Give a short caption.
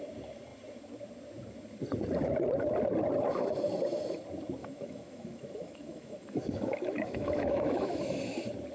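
Scuba diver breathing through a regulator underwater.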